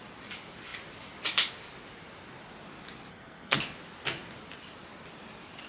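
Tarot cards being handled: a few sharp snaps and clicks as cards are drawn and laid on the table, with a close pair one and a half seconds in and the loudest two about half a second apart near the middle.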